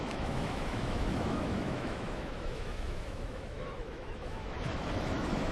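Ocean surf breaking and washing up a sandy beach: a steady rushing noise, with wind rumbling on the microphone.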